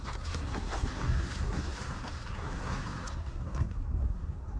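Wind rumbling on the microphone over the splash and lap of shallow river water, with a few sharp clicks scattered through it.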